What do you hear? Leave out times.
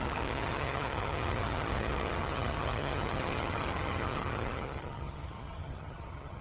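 Fire truck's diesel engine running with a steady low rumble.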